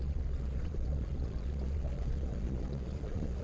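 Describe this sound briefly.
Narrowboat's diesel engine running steadily while cruising, under-water rush and wind noise.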